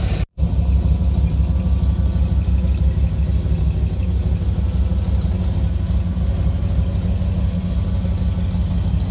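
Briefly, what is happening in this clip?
A 496 cubic-inch stroker big-block Chevrolet V8 with a big cam, in a 1975 K5 Blazer, running steadily.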